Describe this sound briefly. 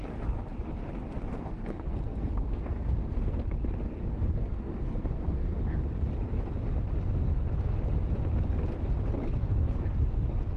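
Wind buffeting a handlebar-mounted action camera as a mountain bike rolls fast downhill, with tyre noise on dirt and rock and scattered clicks and rattles from the bike over rough ground.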